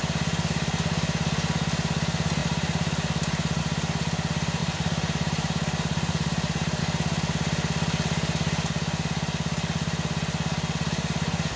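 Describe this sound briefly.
Small lawn mower engine idling steadily, an even hum that holds the same pitch and level throughout.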